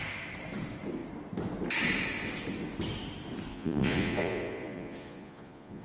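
Steel foil blades striking each other: three sharp, metallic clashes about two seconds apart, each ringing and echoing in a large hall, with fainter taps and thuds between them.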